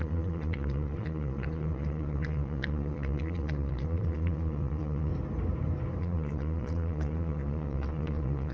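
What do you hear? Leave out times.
A cat chewing dried sardine (niboshi) heads.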